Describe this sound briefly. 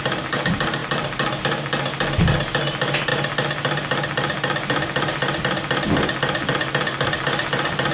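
MM-5 coffee-cup Stirling engine running at about 240 RPM on a cup of boiling water with ice on its top plate, its crankshaft and propeller ticking rapidly over a steady low hum.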